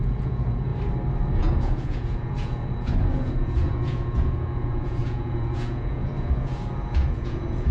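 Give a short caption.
Passenger elevator car in motion, heard from inside the car: a steady low rumble and hum with a thin high steady tone and scattered light clicks.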